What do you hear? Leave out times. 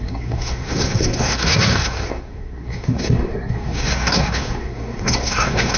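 Pug puppies scrabbling and shuffling inside a plastic kiddie pool: claws scratching on the plastic and blankets rustling. It comes in two spells with a short quiet gap between them.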